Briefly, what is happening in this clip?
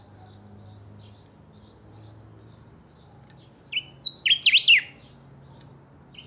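Caged grayish saltator (picahueso, pepitero gris) singing loud short phrases.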